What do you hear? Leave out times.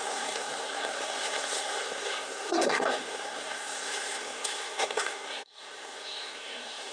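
Cooking utensils and pots clinking and knocking now and then over a faint steady sizzle.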